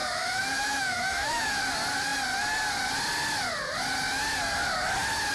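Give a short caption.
Small FPV drone's brushless motors and propellers whining, heard from on board the drone.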